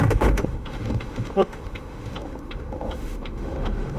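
Cabin noise of a BYD Atto 3 electric SUV driving slowly: a steady low road and tyre rumble with a faint steady hum and no engine sound.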